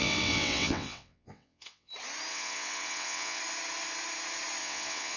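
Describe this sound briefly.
Battery drill driving a rivet adapter: it runs.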